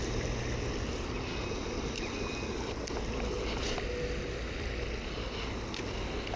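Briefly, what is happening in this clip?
Steady, even rushing outdoor noise, strongest low down, with a few faint clicks scattered through it.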